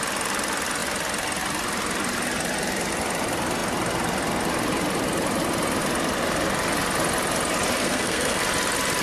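2016 Kia Sportage's 2.0-litre inline-four DOHC 16-valve engine idling steadily, heard close up in the open engine bay; it gets a little louder over the last few seconds.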